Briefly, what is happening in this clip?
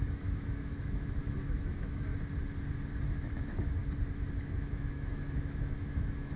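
Outboard motor of a rigid inflatable boat running steadily under way.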